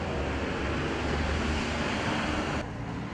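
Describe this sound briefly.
Street noise of passing road traffic, with voices murmuring underneath.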